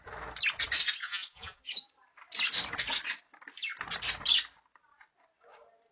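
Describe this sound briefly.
Budgerigars chirping and chattering in scattered bursts of quick high notes, with short quiet gaps between the bursts.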